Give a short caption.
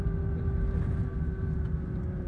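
Intercity bus driving along a road, heard from inside the cabin: a steady engine drone and road noise with a faint whine that drifts slowly in pitch.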